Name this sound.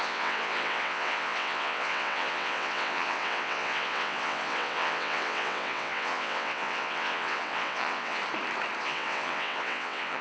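applause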